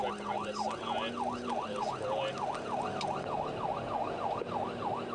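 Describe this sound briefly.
Police car siren on the fast yelp setting.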